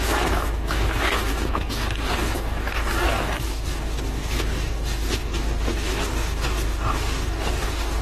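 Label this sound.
air pump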